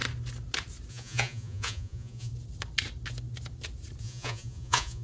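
Tarot cards being handled and laid down on a table: a string of faint, irregular clicks and taps of card against card and tabletop.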